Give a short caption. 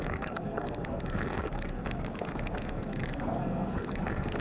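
Wind rushing over the microphone of a cross bike ridden along a dirt singletrack, with steady tyre noise on the dirt and frequent small clicks and rattles from the bike jolting over the bumpy trail.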